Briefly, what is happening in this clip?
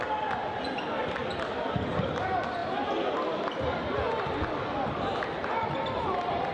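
A basketball dribbling and bouncing on a gym floor during play, with a constant chatter of spectators echoing through the large hall.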